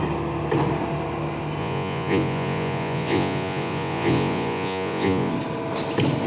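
Steady diesel drone of a truck mixer and trailer concrete pump working on a concrete pour, with sharp knocks about once a second.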